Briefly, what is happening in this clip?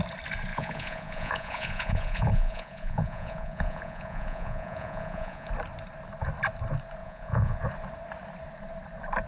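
Small knocks and thumps of gear being handled aboard a sit-on-top fishing kayak, with water slapping the hull and a faint steady hum.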